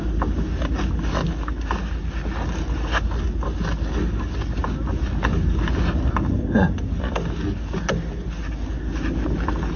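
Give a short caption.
Hand tool and gloved hands working the clamp and ribbed rubber intake hose off the turbo: scattered small clicks, knocks and scrapes over a steady low rumble.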